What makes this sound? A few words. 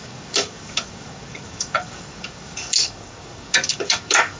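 socket wrench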